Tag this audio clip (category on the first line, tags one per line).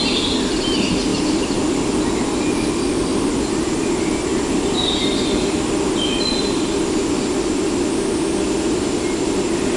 Soundscapes > Nature
nature
weather-data